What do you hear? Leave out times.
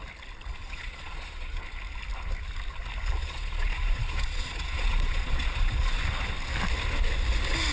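Water rushing and splashing along a surfboard as it rides a small wave, with wind buffeting the microphone.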